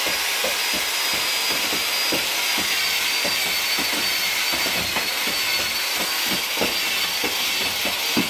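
Corded drill with a paddle mixer running steadily in a plastic trash can of aircrete mix: a steady high motor whine with frequent light knocks. It stops suddenly at the end.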